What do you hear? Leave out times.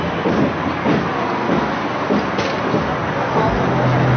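City street traffic noise from passing cars, a steady wash of sound.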